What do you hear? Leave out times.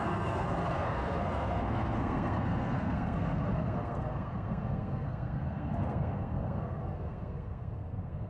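Boeing 757-200's twin jet engines at takeoff power as the airliner rolls down the runway and lifts off past the camera.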